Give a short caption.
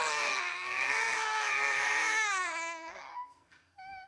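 Toddler crying.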